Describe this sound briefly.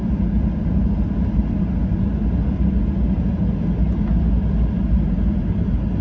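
Steady low rumble inside the cabin of a Boeing 737-800 taxiing, its CFM56-7B jet engines at low taxi power, with a faint steady whine over it.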